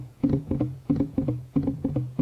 Sound effects > Objects / House appliances
Plastic bottle wobble
Stereo recording of plastic bottle rolling back and forth naturally
Push, wobble, Plastic, bootle